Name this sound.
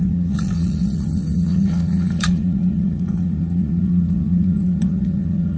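motor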